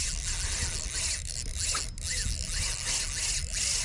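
Fishing reel ratcheting in a rapid, steady clicking, over a low rumble of wind on the microphone; it breaks off for an instant about two seconds in.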